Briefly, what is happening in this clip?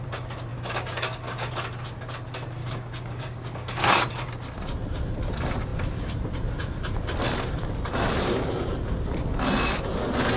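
Headsail being set on a sailing yacht: a sheet line hauled by hand and a cockpit winch ratcheting in runs of quick clicks, with a few sharp knocks.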